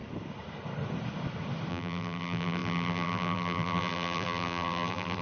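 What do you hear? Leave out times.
A diesel-hauled passenger train of stainless-steel coaches passing close by: engine rumble and wheels running on the rails, with a high steady wheel squeal.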